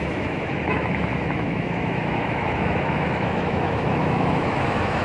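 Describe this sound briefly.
Steady road traffic noise.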